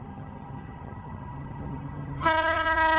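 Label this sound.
train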